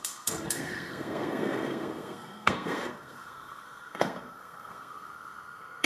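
Stainless steel pressure cooker pot being handled on a gas hob's metal grate: a quick run of sharp clicks at the start, a couple of seconds of rattling and scraping, then single metallic knocks spaced a second or two apart.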